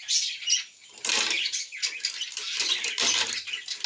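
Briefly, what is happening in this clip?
Birds chirping repeatedly.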